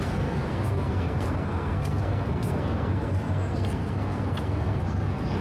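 Outdoor city street ambience: a steady deep rumble of traffic under a general noise, with a few sharp clicks and faint high chirps scattered through it.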